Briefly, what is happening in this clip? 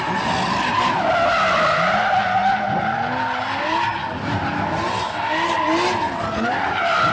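Two BMW E30 drift cars sliding in tandem: the engines rev up and down constantly over loud, continuous tyre squeal, with the pitch of both rising and falling as the cars swing through the slides.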